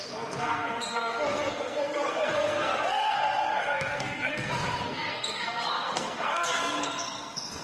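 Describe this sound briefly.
Gym sound of a basketball game: a ball bouncing on the hardwood court among the calls and chatter of players and spectators, echoing in the large hall.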